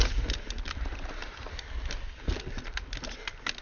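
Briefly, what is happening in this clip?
Knolly Fugitive mountain bike riding fast down rough dirt singletrack: wind buffeting the microphone in a constant unsteady rush, with tyres rolling over dirt and roots and frequent sharp clicks and clatter from the bike over bumps.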